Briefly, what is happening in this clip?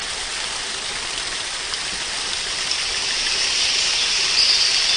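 Steady rushing of falling water from a waterfall, an even hiss without pauses.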